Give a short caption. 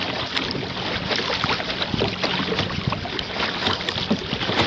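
Water rushing and slapping against the bow of a canoe moving through choppy water: a steady wash of noise broken by many small, sharp splashes.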